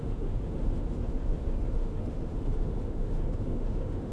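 Steady road noise inside a moving car: an even low rumble of tyres and engine.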